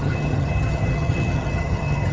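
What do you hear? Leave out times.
GE ES44C4 diesel locomotives of a BNSF freight train passing close by, with a heavy, steady engine rumble. Over it, high steady ringing tones are heard, most likely the crossing's warning bell sounding while the gates are down.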